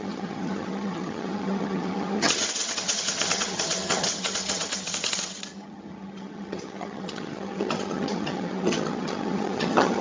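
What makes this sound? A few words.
MIG welder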